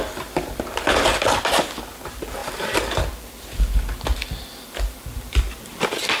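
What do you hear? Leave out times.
Sealed trading-card hobby boxes and wrapped card packs being handled and stacked on a table: wrappers rustling, cardboard sliding and knocking, in irregular bursts with sharp clicks between.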